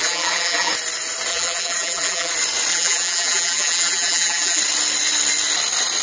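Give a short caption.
Angle grinder grinding welds flat on square steel tube: a steady grinding whine, its motor pitch shifting a little as the disc is pressed into the metal.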